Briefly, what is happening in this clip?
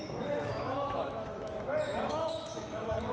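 Players' voices shouting and calling to each other across a reverberant sports hall, over running footsteps and short thuds of trainers on the wooden court floor.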